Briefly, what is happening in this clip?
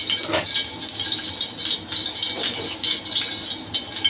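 Cooking oil sizzling and crackling in a wok on a gas stove as it heats before frying.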